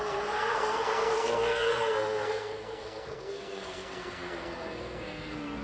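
Stock race car's engine running hard on a warm-up lap as it passes the grandstand. The engine note climbs and is loudest about one and a half seconds in, then drops in pitch and fades as the car moves away into the turn.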